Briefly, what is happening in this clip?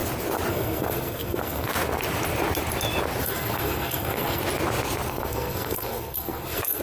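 Footsteps of a person walking on an asphalt path, with scattered faint high ticks.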